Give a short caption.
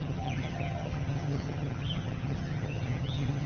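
Birds chirping and calling, many short high calls scattered through.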